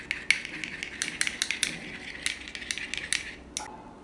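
Spoon stirring a liquid mixture in a small ceramic bowl, clicking against the sides about three times a second with a light scraping between the clicks.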